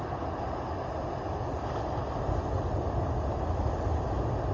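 Steady rushing of ocean surf, with wind buffeting the microphone in an uneven low rumble.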